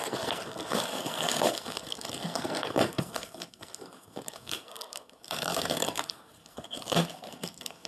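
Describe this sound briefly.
A cardboard box being cut and torn open.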